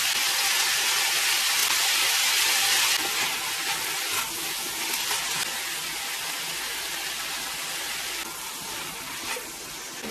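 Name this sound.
frying pan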